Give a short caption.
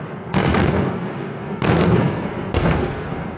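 A daytime fireworks display.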